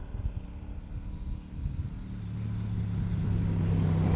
sounds of triumph bonneville speedmaster motorcycle
various sounds of a bonneville speedmaster motorcycle
speedmaster, motorcycle, bonneville